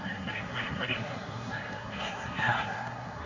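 Rugby players shouting and calling across the pitch: a scatter of short, distant shouts with no clear words, over steady outdoor background noise. A single sharp knock sounds just after the start.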